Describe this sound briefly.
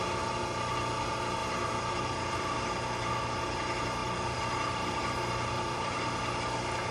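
Steady machinery hum with several steady tones from HVAC equipment at an air-cooled chiller that is idling while it waits for load, its compressors not yet running.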